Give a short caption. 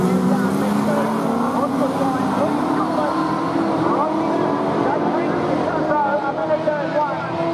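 A pack of AMCA speedway cars racing on a dirt oval, several engines running hard at once, their pitches rising and falling as they lap.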